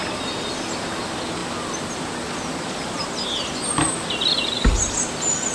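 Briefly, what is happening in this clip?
Outdoor ambience.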